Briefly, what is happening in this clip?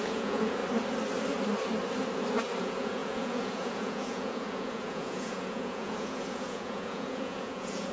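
Honeybees flying at the entrances of their hives, a steady hum of many wings.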